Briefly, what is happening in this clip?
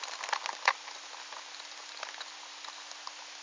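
Indian meal moth (Plodia interpunctella) caterpillar weaving its silk, picked up by a high-sensitivity vibration sensor. Scattered faint clicks and crackles.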